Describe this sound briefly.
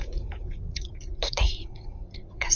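Close-miked chewing of crunchy chocolate flake cereal.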